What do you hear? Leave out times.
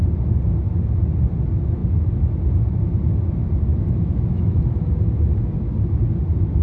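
Steady cabin rumble inside a Boeing 777-300ER on final approach, heard from a window seat over the wing: its GE90 engines running and the rush of air over the extended flaps, with a faint steady whine above.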